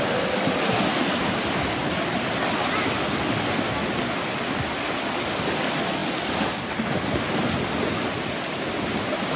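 Small sea waves washing in on the shore, a steady rush of surf. A voice calls out briefly at the start, gliding down in pitch.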